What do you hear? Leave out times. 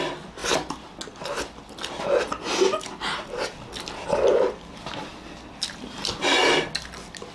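Eating noises from faces pressed into plates of cream cake, eaten without hands: scattered slurps, smacks and the rub of faces against the plates.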